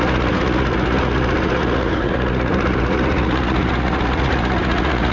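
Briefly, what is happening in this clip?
A rice thresher running under load, belt-driven by a small red single-cylinder diesel engine that runs steadily while rice stalks are fed into the threshing drum. The engine's steady low tone and the noise of the drum stay even throughout.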